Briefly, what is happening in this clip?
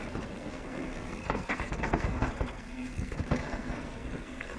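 Banshee Scream downhill mountain bike ridden fast down a dry dirt trail: a steady noise of knobby tyres rolling over dirt, with frequent short knocks and rattles as the bike hits bumps and roots.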